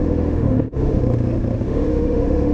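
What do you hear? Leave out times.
Suzuki DR-Z400S single-cylinder four-stroke engine running at a steady pitch while the bike is ridden.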